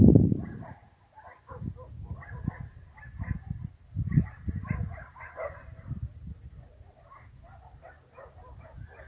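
Distant dogs barking and yipping in many short, irregular calls. A loud low rumble in the first second dies away.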